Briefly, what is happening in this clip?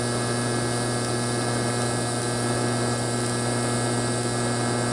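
TIG welding arc giving a steady electrical hum as the corner of a tubing joint is welded with filler rod.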